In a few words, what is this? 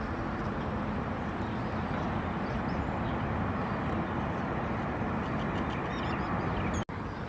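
outdoor ambience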